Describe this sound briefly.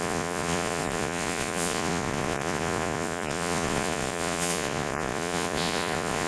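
Trumpf TruMatic L2530 4 kW CO2 laser cutting machine running: a steady mechanical hiss and hum with several steady tones.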